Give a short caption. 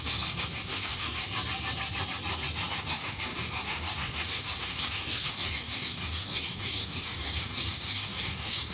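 Steel blade of a Chinese cleaver scraped back and forth across a wet whetstone in quick, continuous sharpening strokes, a steady gritty rasp.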